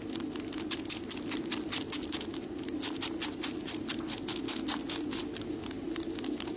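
Tabby kitten suckling on its own paw: a fast, even run of small wet clicks, about six a second, over a steady low drone.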